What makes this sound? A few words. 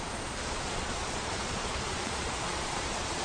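stream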